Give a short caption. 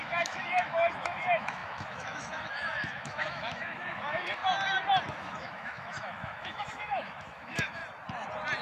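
Footballers calling and shouting to each other across an outdoor pitch, over a steady hum of outdoor noise.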